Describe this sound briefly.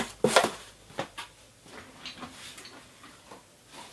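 Cardboard shipping case being opened by hand and shrink-wrapped hobby boxes of trading cards slid out and set down in a stack on the table: irregular scrapes and rustles of cardboard and plastic wrap with sharp taps, coming in a few louder clusters.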